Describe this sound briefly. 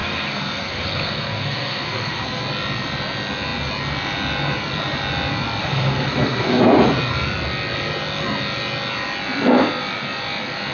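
Electric dog grooming clippers running steadily as they shave down a shih tzu's coat.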